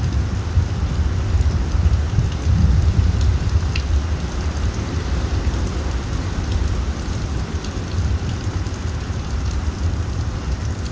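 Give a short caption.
Steady rain falling.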